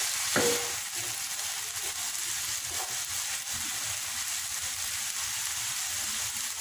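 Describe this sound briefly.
Shredded cabbage and carrot strips sizzling steadily in oil in a non-stick frying pan as they are stir-fried, with a few sharp knocks of the spatula against the pan.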